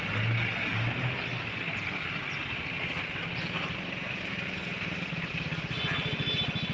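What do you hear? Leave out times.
A large flock of house sparrows chirping together in a dense, continuous chorus.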